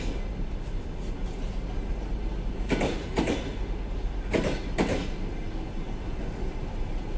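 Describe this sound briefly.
Passenger train coaches rolling past slowly over a steady rumble, their wheels clacking over a rail joint in pairs as each bogie's two axles cross it, about six pairs in all.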